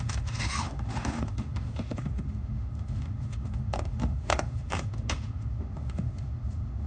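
Foam pipe insulation with an adhesive backing being handled and wrapped by hand around a TXV sensing bulb on a copper suction line: rustling and scraping, with a few short sharp crackles a little past halfway. A steady low rumble runs underneath.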